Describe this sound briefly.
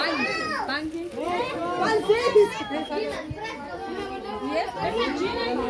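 A crowd of children chattering and calling out over one another, high young voices mixed with some adult talk.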